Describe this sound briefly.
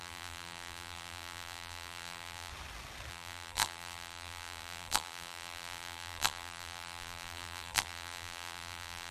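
Electric staple gun firing staples through plastic sheeting into a wooden board.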